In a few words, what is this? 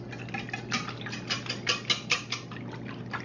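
whisk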